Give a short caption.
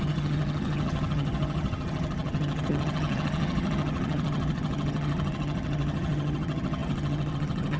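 An engine running steadily, with no change in speed.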